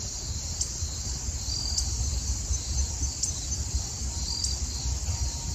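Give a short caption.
Insects trilling in a steady high chorus.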